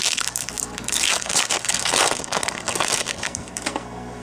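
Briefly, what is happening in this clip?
Foil wrapper of a 2013 Bowman Chrome baseball card pack crinkling as it is opened and the cards are pulled out.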